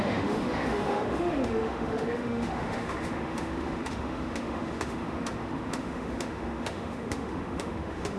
arrêt Moutonnerie rêve du loup - arrêt Moutonnerie
Tram arriving and departures, voices at the Tram Station Moutonnerie rêve du loup
wednesday april the 22th
Zoom H4 with AT8022
22 April 2015, 16:18